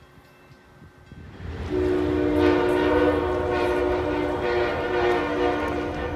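Amtrak electric train's air horn sounding a loud, long chord of several steady notes over the low rumble of the train, starting about one and a half seconds in. Near the end the horn sounds again briefly.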